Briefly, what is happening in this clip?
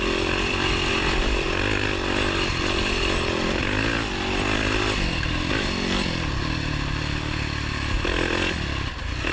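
Motorcycle engine running under way.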